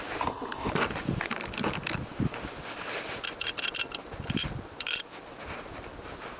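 Small metallic clicks and light taps from handling the metal parts of a black-powder .45 double-barrel derringer during loading. A few sharper, briefly ringing clinks come about three and a half to five seconds in.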